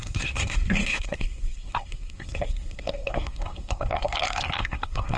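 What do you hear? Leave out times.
Underwater sound picked up by the camera.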